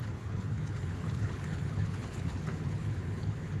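A 4x4 driving slowly along a rough mountain track: a steady low rumble of engine and tyres on the uneven surface.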